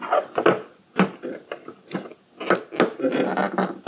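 A blue plastic hooked trim tool and fingers working a rubber fuel filler neck seal loose from its metal lip, giving several sharp clicks and taps with soft scuffing of rubber in between.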